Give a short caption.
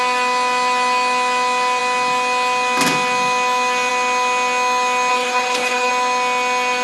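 A steady machine hum from workshop equipment.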